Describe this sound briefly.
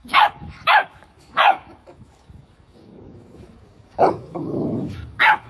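Rottweiler puppy barking in short, sharp yaps, about nine of them in twos and threes, with low growling between the barks as it play-challenges an adult dog.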